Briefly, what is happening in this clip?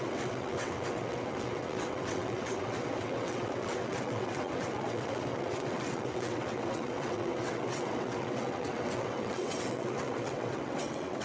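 Narrow-gauge grain hopper wagons rolling past, wheels clicking over the rail joints over a steady hum.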